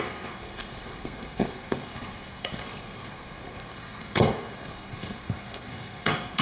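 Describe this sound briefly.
Metal spoon clinking and scraping against a white bowl while stirring a crumbly flour-and-spice stuffing mixed with oil.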